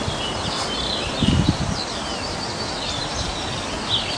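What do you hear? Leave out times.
Songbirds singing and chirping in bursts of quick high notes and trills over a faint outdoor background. A brief low thump sounds late on.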